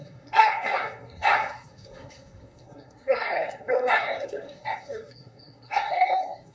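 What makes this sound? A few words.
dog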